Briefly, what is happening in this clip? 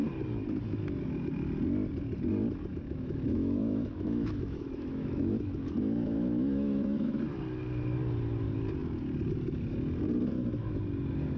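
Dirt bike engine racing through a hare scramble course.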